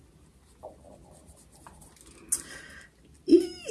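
Pen writing on a small slip of paper, a faint scratching with a few small ticks. Near the end, a short hummed sound from a woman's voice.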